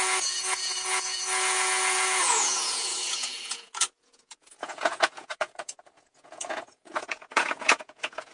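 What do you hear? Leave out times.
Table saw running.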